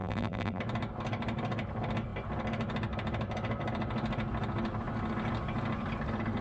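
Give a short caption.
Steel roller coaster train being hauled up a chain lift hill: rapid, continuous clacking of the anti-rollback ratchet over a steady low drone of the lift chain.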